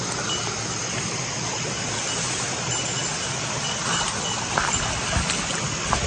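Steady outdoor ambience of a shallow creek running over rocks, with a faint high trill of insects. A few faint rustles and clicks of brush in the second half.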